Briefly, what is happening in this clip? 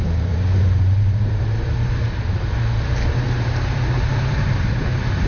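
Engine of an off-road 4x4 heard from inside its cabin while driving through deep snow. It runs steadily under load, with its pitch rising and falling with the throttle.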